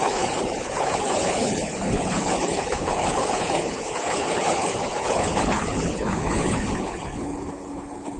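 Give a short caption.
A WAP7 electric locomotive's horn sounds one long, steady blast as the train approaches at high speed.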